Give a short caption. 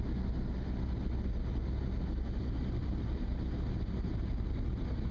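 Steady road and engine noise of a car driving along, heard from inside it, with low rumble throughout.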